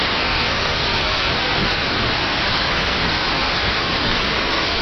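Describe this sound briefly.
Steady hiss and hum of the audio line with no one speaking, with faint irregular clicks and crackles scattered through it.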